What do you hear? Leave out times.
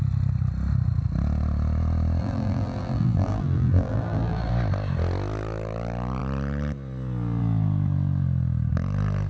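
Pit bike engines revving and easing off as riders ride a dirt-track turn.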